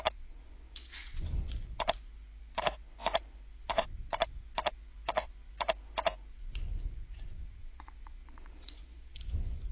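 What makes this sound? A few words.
computer mouse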